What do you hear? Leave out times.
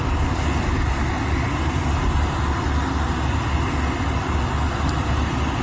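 A steady, even noise with a strong low rumble, unchanging throughout.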